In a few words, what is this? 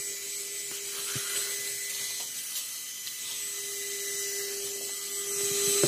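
electrical hum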